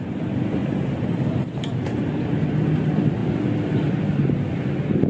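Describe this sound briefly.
Outdoor street ambience: a steady low rumble of road traffic mixed with wind on the microphone.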